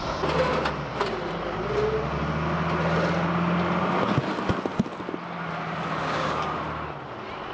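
Diesel engine of a Dresser wheel loader running as the machine drives forward, its note rising a little. A few sharp cracks come about four and a half seconds in as the tires burst a row of pumpkins, and the engine note drops away near the end.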